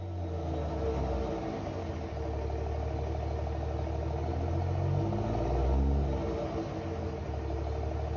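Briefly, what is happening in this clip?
Straight-piped 5.9 L Cummins inline-six turbodiesel of a 2007 Dodge Ram 2500 with a 2nd-gen exhaust manifold, free-revved while parked. There are a couple of quick blips.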